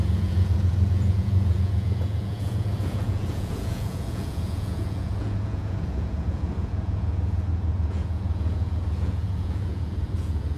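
GE ES44DC diesel locomotive's engine rumbling as it passes close by, loudest for the first two seconds, then easing off as it pulls away. Freight cars of a second train roll by on the next track.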